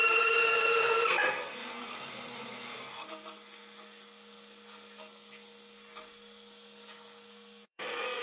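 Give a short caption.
CNC router's axis stepper motors whining during rapid moves.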